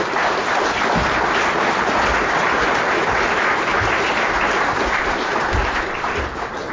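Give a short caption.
Audience applauding.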